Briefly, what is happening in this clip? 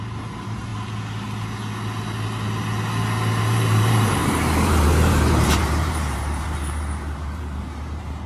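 A fire engine's diesel engine and tyres pass close by at road speed.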